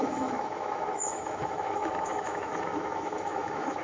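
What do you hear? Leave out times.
Female great spotted woodpecker pecking at a weathered log: scattered sharp taps of its bill on the wood, in little clusters, over a steady low background hum.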